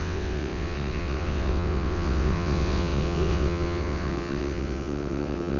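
Hyundai Kona's engine idling steadily with the air conditioning switched on.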